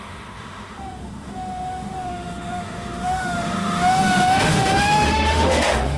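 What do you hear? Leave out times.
Lifted Geo Tracker's engine running and revving as it crawls over dirt mounds, with scattered knocks and clunks from the truck.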